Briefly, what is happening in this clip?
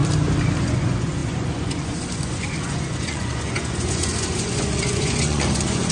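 Oil sizzling steadily as crispy taro and oyster omelette fries, over a low background hum.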